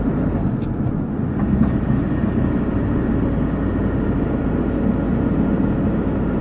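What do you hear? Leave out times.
Steady engine and tyre-on-asphalt noise heard from inside a moving car, over a low engine hum.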